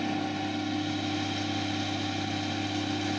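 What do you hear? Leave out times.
Large diesel engine running steadily at constant revs.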